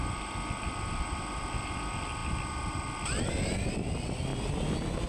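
DJI Phantom quadcopter's electric motors and propellers whining steadily at low throttle. About three seconds in they spool up with a rising whine as the drone lifts off, over a rush of propeller wash.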